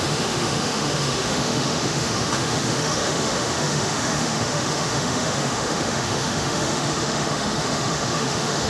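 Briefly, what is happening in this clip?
Steady hiss of outdoor background noise.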